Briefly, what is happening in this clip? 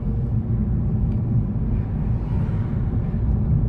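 Steady road and engine rumble of a moving car, heard from inside the cabin.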